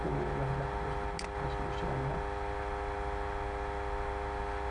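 Steady electrical mains hum with a single sharp mouse click about one and a half seconds in.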